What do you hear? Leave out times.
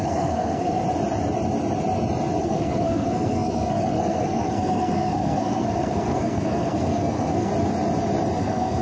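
Homemade diesel burner, a paint spray gun blowing atomized diesel into a perforated steel pipe, burning with a steady rushing flame noise.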